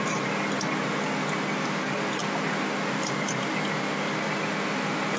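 Computer mouse clicks, about half a dozen scattered single clicks at irregular spacing, over a steady background hiss.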